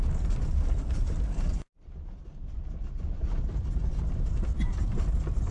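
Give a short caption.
Jeep driving over a rough, broken mountain road: a loud, steady low rumble of engine and tyres with rattles and knocks.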